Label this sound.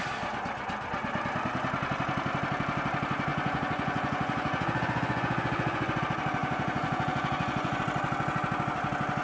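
sawmill engine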